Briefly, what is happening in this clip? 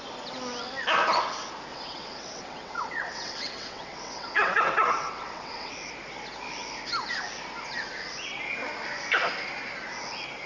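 Vervet monkey leopard alarm calls, coming mainly from one monkey.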